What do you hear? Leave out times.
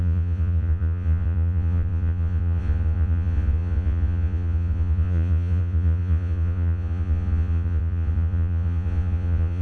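Steady engine drone and wind and road noise of a vehicle cruising at highway speed, heard from on board. The drone shifts slightly in level a few times.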